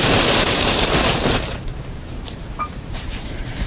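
Polyester fiberfill stuffing rustling as it is pulled and handled, loud for the first second and a half or so, then fading to faint handling noise.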